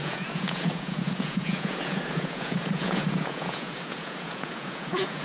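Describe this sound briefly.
Chunks of snow thrown onto the thin ice of a frozen lake, landing with a few scattered sharp clicks and knocks.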